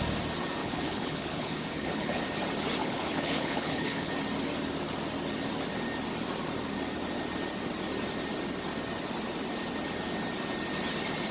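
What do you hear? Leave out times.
Steady roar of industrial machinery running, with a faint high whine held through it.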